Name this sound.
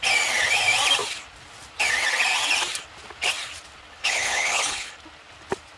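chainsaw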